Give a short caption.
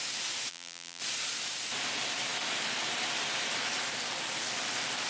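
Eggplant, red bell pepper, ground chicken and spinach sizzling in hot vegetable oil in a wok as they are stir-fried.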